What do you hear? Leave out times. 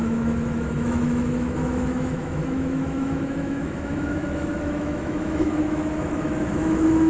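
EN57 electric multiple unit heard from inside its motor car, the traction motors and gearing whining under the running noise and rising slowly and steadily in pitch as the train gathers speed.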